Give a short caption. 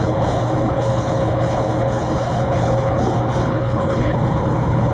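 A cloth rag rubbing red stain onto a wooden guitar top in repeated wiping strokes, over a steady background hum.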